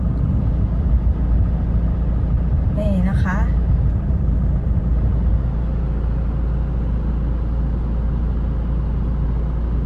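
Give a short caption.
Toyota Fortuner's 2.4-litre four-cylinder turbo-diesel idling, heard from inside the cabin: a steady, low, even hum, running very smoothly.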